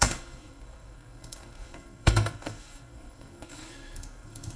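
Computer keyboard keystrokes while code is being typed: a few scattered key clicks, a sharp one near the start, a quick cluster about two seconds in and fainter taps toward the end.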